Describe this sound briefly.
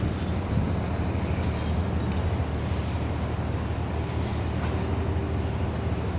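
Diesel engines of Liebherr 954 scrap-handling excavators running steadily under load.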